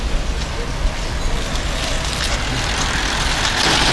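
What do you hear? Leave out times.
Outdoor street background noise: a steady low rumble.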